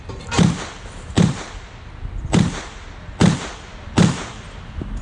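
Five shots from a Smith & Wesson Model 325 Thunder Ranch .45 ACP revolver, fired one after another a little under to a little over a second apart, each a sharp crack with a short tail of echo.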